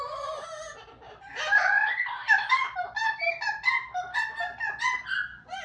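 Amazon parrots calling loudly: pitched squawks and whistled calls, breaking from about one and a half seconds in into a quick run of short, chattering notes.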